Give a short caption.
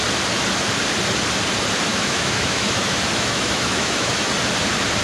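Wide, low waterfall spilling in several strands over a long rock ledge into a pool, a steady, even rush of falling water with the flow somewhat low.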